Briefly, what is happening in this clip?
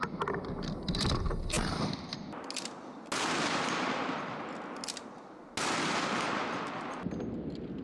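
Barrett .50 BMG rifle fired in a rapid string of loud shots.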